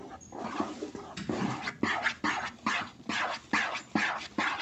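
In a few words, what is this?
spatula stirring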